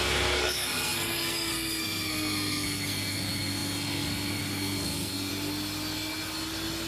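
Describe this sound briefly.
Electric jigsaw cutting through pine timber, its motor running steadily under load.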